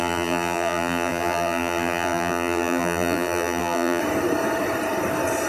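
Steady whir and hum of a running facial-tissue packing machine line and its belt conveyors, with a constant whine held over the mechanical noise.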